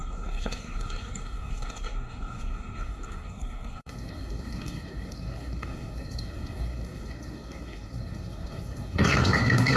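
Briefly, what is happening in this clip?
Spoonfuls of batter deep-frying in hot oil in a stainless steel pot, sizzling and crackling steadily.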